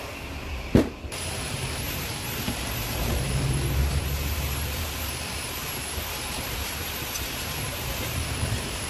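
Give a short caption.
Workshop background noise.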